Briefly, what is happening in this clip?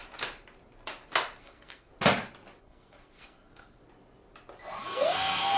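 A few sharp clicks and knocks as an attachment is fitted to the wand of a Samsung Jet 90 cordless stick vacuum.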